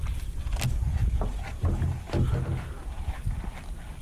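Irregular light knocks and clatter over a low rumble, from handling the rod and gear aboard a small fishing boat.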